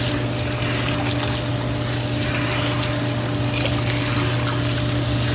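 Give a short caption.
Water running steadily from a tap or sprayer as hair is rinsed at a sink, with a steady low hum underneath.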